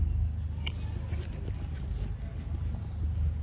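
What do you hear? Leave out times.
Forest insects droning as two steady high-pitched tones over a low outdoor rumble, with a few sharp clicks scattered through it.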